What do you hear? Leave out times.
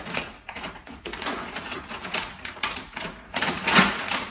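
Gift-wrapping paper being handled and folded, crinkling and crackling in dense irregular bursts.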